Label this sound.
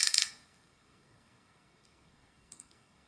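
packaging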